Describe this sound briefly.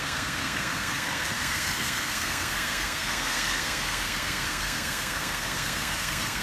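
Heavy rain pouring steadily, with gusts of wind rumbling on the microphone.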